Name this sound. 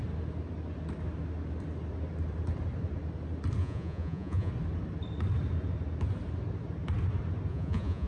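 basketball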